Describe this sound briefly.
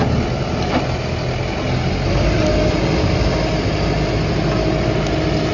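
Tata Hitachi Shinrai backhoe loader's diesel engine running.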